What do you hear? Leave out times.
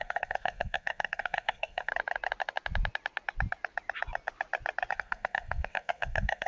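White storks bill-clattering.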